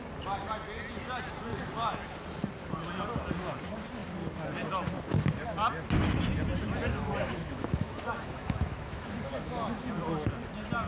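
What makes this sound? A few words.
football kick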